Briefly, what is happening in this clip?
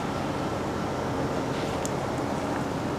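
Electric motors of a motorhome's power window blinds running as the shades roll up: a steady hum with a faint high whine.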